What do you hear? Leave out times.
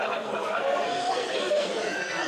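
Several voices calling and chattering over one another, indistinct, from rugby players shouting at a ruck and spectators talking.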